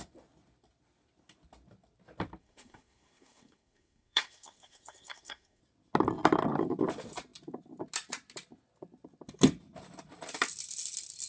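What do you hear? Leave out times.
Small objects being handled around a metal box.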